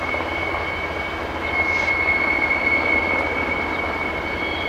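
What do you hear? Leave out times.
Freight cars rolling slowly through a rail yard, their wheels squealing in long, high, steady tones.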